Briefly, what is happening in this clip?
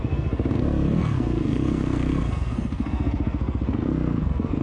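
Enduro motorcycle engine ridden hard off-road, the throttle opened and shut over and over, with the pitch rising several times as the bike accelerates and dropping away between.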